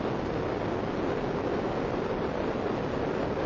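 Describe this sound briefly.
Wind rushing on the microphone over the steady engine and hull noise of a bass boat running across open lake water.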